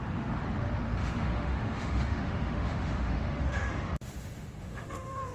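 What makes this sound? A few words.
cat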